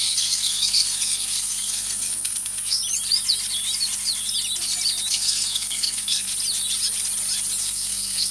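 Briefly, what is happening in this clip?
A Speke's weaver colony chattering.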